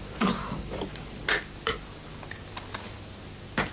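A handful of short, sharp clicks and light knocks, about five spread across a few seconds, from a photo album and framed photographs being handled.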